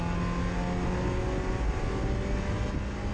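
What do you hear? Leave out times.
Race car engine heard from inside the stripped, caged cabin over a steady rush of wind and tyre noise.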